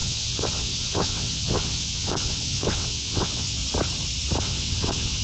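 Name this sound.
footsteps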